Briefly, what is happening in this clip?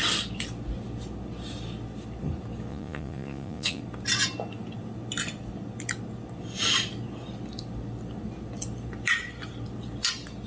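A man eating pancakes: chewing and mouth sounds, with scattered short clicks of a fork on a ceramic plate.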